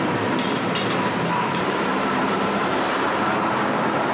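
Busy city street traffic: engines of passing buses and cars running steadily, with a few light clicks about half a second in.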